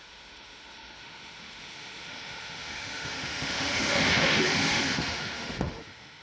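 DB class 152 electric locomotive running alone past at speed: the rumble and hiss of wheels on rail swell to their loudest about four seconds in, then fade as it draws away, with a single sharp knock shortly before the end.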